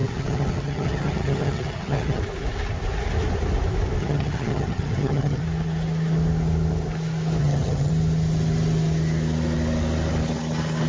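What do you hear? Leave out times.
Semi-truck diesel engine running steadily at highway speed, with road noise, heard from inside the cab: a steady low drone.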